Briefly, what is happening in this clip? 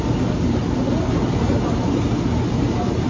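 Steady low rumble of gym cardio machines running, with no distinct rhythm.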